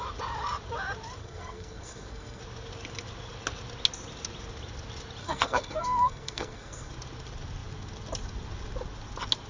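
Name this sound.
chicken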